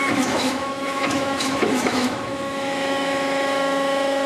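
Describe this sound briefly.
Hydraulic forging press running with a steady hum and whine. Its tone shifts a few times, with short knocks, as the rounded dies close on a hot steel bar.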